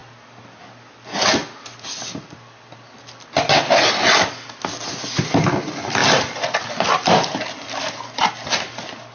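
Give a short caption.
A cardboard shipping box being opened by hand: a knife cutting the packing tape, flaps pulled open, packing paper rustling and an inner cardboard box lifted out and set down on a table.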